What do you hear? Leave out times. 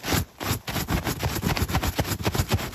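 Nylon shell of a down sleeping bag rustling and crinkling as it is pulled and handled.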